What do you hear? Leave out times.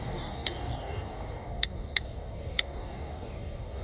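Outdoor background with birds chirping now and then, and a series of sharp clicks.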